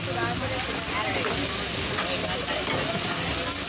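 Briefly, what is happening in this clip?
Chicken and vegetables sizzling steadily in a hot nonstick frying pan over a gas burner as they are stir-fried, with the slotted spatula scraping and knocking against the pan a few times.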